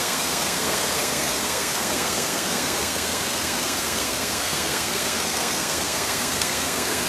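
Steady rush of running water, an even unbroken noise that does not rise or fall.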